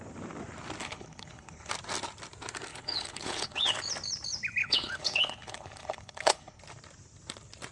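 Snack packet rustling and crinkling in the hands for a few seconds, with several short bird chirps over it in the middle and one sharp click near the end of the rustling.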